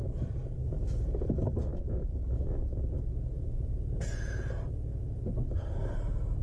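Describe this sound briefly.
Chevy Colorado ZR2 heard from inside the cab while it drives slowly over a dirt and rock trail: a steady low rumble of engine and tyres, with scattered small knocks and clicks.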